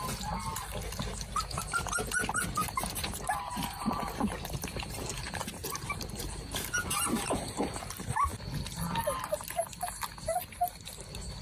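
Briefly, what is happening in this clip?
A dog making short, high-pitched whimpering calls in three bouts, with scattered sharp knocks and rustles in between.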